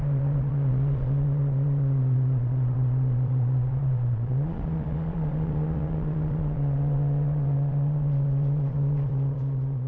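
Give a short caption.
Modified Ford race car engine heard from inside the cockpit, with road and wind noise.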